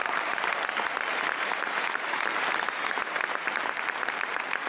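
Large arena crowd applauding steadily, with sharp individual claps from people close by standing out of the general clapping.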